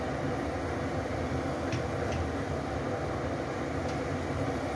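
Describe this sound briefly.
Hitachi hydraulic crawler excavator's diesel engine running steadily under load as the bucket digs out tree stumps and roots.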